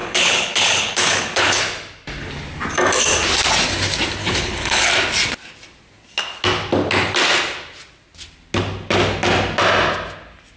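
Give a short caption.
Wooden parts of an old table knocking and scraping as it is taken apart by hand. First come separate knocks.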